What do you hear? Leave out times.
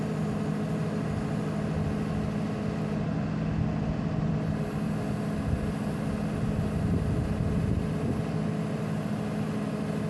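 Cummins 6.7-litre inline-six turbo diesel of a Dodge Ram 5500 bucket truck running steadily, a constant low drone, while the engine powers the hydraulic boom as it is lowered.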